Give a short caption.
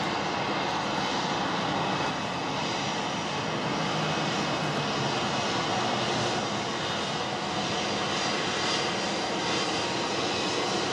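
Airbus A320-232's IAE V2500 jet engines running at low taxi thrust, a steady rushing noise with a high whine over it.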